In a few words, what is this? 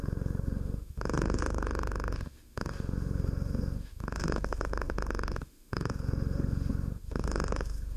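cat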